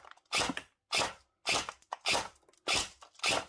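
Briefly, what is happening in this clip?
G&G MP5 TGM R5 airsoft electric gun firing single shots through a chronograph.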